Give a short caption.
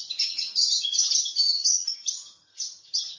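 Caged Horsfield's bush larks (branjangan, Parva type) singing.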